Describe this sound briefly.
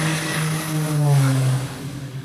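Twin-engine turboprop jump plane's engines and propellers running.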